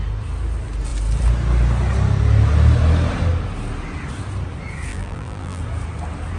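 Low rumble of a passing vehicle, swelling about two seconds in and fading after about three and a half seconds.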